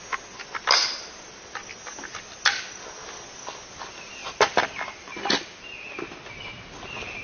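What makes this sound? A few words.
gunshot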